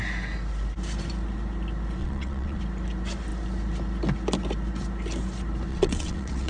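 Steady low hum of a car heard from inside the cabin, its engine running, with a few faint clicks and taps in the second half.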